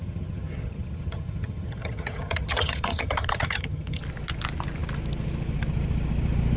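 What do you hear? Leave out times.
A car tyre rolls slowly over a plastic toy truck, crushing it with bursts of sharp cracking and crunching over the low rumble of the car on asphalt. After a sudden cut, the tyre rolls over a row of thin chrome-coloured plastic discs with a run of crackling snaps.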